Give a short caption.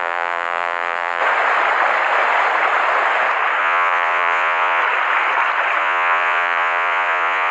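Mountain stream rushing steadily over and between boulders in small white-water cascades.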